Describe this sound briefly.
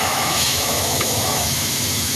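Steady hiss of workshop background noise over a low hum, with no distinct tool strikes.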